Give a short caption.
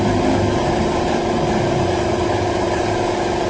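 Air compressor running steadily, a constant even hum, supplying air to a paint spray gun.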